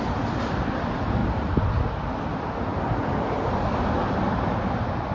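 Eddie Stobart Scania lorry driving away, its low engine sound fading into steady road traffic noise as other vehicles pass. There is one short sharp tick about one and a half seconds in.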